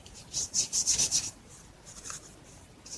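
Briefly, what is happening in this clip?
Paintbrush stroking watercolour onto cartridge paper, faint: three short runs of quick scrubbing strokes.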